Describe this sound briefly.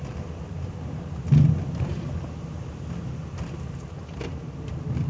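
Low, steady rumble of a 1985 Cadillac Cimarron's engine and tyres heard from inside the cabin while driving slowly.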